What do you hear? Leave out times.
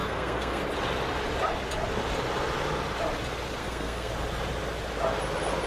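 A dog barking repeatedly at irregular intervals over a low steady rumble.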